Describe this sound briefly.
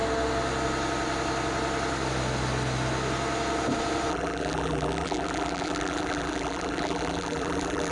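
Diesel power pack of a self-propelled modular transporter running steadily under a heavy load, with a few sharp knocks.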